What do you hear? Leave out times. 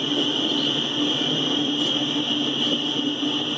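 Loaded coal gondolas of a freight train rolling past, a steady noise of steel wheels on rail.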